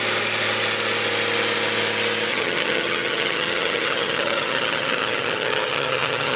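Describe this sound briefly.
John Deere 4020 tractor engine running hard under load as it pulls a weight-transfer sled.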